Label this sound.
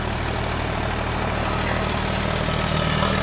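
tractor engine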